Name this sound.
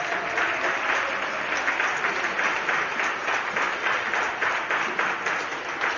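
applause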